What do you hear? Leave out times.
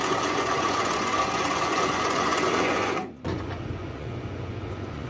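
Benchtop mini metal lathe running.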